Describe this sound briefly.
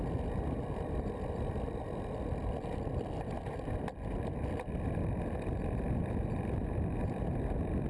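Wind buffeting the microphone of a camera mounted on a road bicycle moving at speed.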